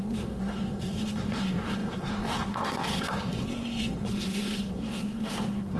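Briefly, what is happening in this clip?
A 180 g translucent yellow vinyl LP being handled with its paper inner sleeve and cardboard jacket: paper rustling and sliding.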